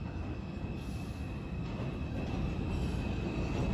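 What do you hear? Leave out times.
R142 subway train running into an elevated station on the near track.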